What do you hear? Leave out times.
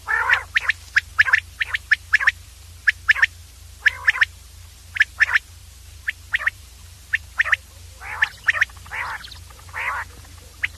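Common quail calling over and over: many short, sharp notes, often in quick groups, mixed with some longer, lower calls. A steady low hum runs underneath.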